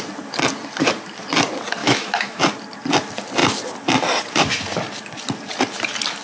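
Close-miked chewing of spicy stir-fried marinated duck: an irregular run of short mouth clicks and smacks, a few each second.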